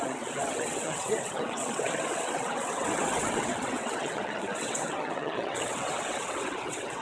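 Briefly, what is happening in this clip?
Steady noise of an indoor swimming pool hall, with water sloshing and splashing from swimmers in the lanes.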